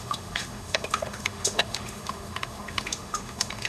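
Water spraying from a two-handle kitchen faucet whose swivel spout is off, the droplets landing as many irregular small ticks and splats over a steady low hum. The spray comes from the retaining ring that holds the spout down being left off.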